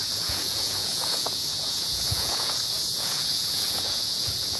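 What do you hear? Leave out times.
Steady, high-pitched chorus of insects, with scattered footsteps and rustling as someone walks through tall weeds.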